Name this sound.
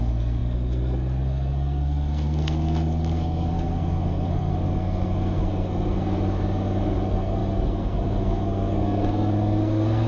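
car engine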